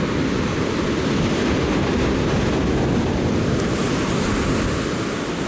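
Surf breaking and washing up the beach, an even rush of noise that swells for about three seconds and then eases off.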